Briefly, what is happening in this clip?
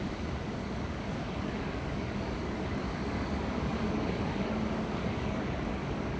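Chinese high-speed electric multiple-unit train pulling into the station along the platform.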